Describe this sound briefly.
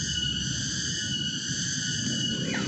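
Cicadas droning in a steady chorus, several high pitches held together without a break.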